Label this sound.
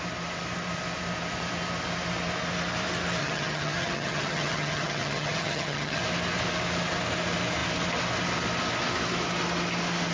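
industrial vacuum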